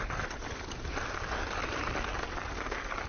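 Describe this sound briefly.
Rock Machine Blizzard enduro mountain bike riding down a frozen dirt trail: the tyres rattle and click over hard, icy ground under a steady low rumble.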